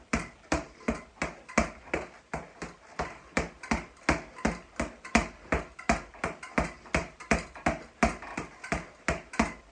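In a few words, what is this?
punching ball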